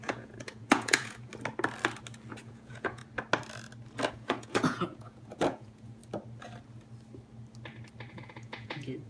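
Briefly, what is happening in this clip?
Children's scissors snipping and a clear plastic toy box clicking and crackling as it is handled and cut open.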